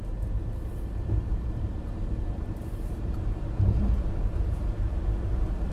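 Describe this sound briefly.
Taxi ride heard from inside the cabin: a steady low road-and-engine rumble with scattered small rattles and clicks, and a faint steady high whine over it.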